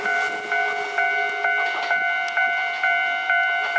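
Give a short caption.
Kintetsu 30000 series Vista Car limited express trains passing close by at a level crossing, their wheels clacking rhythmically over the rail joints.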